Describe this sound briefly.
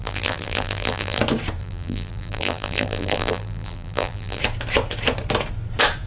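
Arcanum tarot deck being shuffled by hand.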